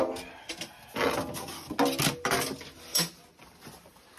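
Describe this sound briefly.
A run of knocks and clatter from things being handled and moved about, with irregular sharp bangs.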